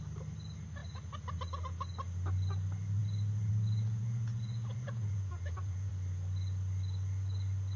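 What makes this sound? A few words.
chickens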